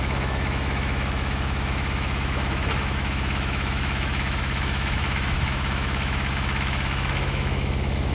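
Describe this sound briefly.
An engine idling steadily, a low even hum that does not change.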